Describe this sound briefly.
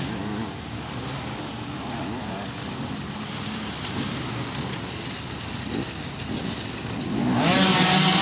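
Dirt bike engines revving on a race track, single bikes rising and falling in pitch at moderate level.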